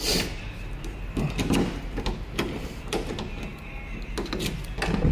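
Scattered light knocks and clicks, with a louder low thump about five seconds in, as the Renault Kwid's driver door is unlatched and opened.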